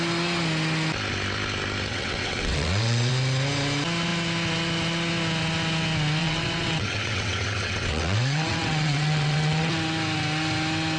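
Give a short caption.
Stihl MS 880 chainsaw's big two-stroke engine at full throttle, ripping lengthwise through a poplar log in a chainsaw mill, with the chain cutting steadily into the wood.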